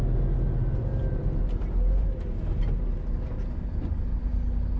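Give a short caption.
Scania R450 artic's 13-litre six-cylinder diesel engine and road noise while the truck is driven. It is a steady low rumble, with the engine note shifting up and down in pitch a few times.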